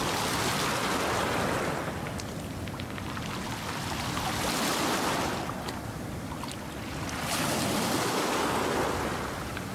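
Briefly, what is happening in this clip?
Small sea waves washing in on a pebble shore.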